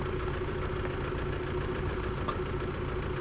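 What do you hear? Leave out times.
Heavy road-works machine's diesel engine idling steadily.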